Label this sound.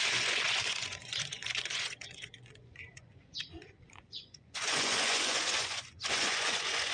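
plastic bag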